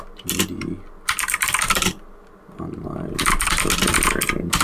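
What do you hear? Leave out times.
Typing on a computer keyboard.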